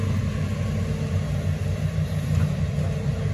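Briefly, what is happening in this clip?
Hitachi Zaxis 210 amphibious excavator's diesel engine running steadily while it digs, with scattered sharp knocks.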